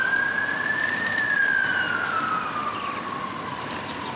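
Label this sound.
siren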